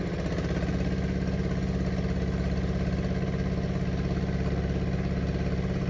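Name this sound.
engine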